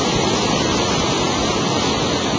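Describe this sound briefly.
Steady rushing noise of breaking surf mixed with wind on the microphone.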